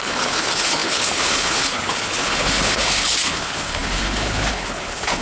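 Jeep Wrangler driving slowly past on a leaf-covered dirt trail: the engine's low hum comes in about two seconds in as it draws close, over the rustle of tyres on leaves and twigs. A brief loud rustle comes about three seconds in, and a sharp click near the end.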